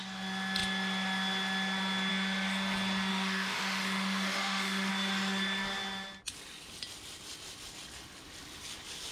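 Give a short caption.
Angle grinder cleaning dross and rust off the steel slats of a plasma cutting table.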